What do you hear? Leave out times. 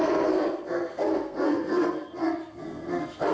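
Dogs growling in a scuffle.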